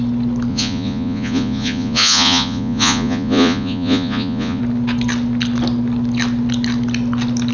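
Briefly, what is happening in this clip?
Crunchy tortilla chips of chili cheese nachos being bitten and chewed close to the microphone.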